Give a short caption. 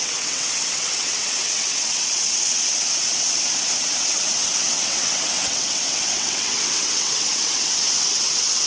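Waterfall running over rock.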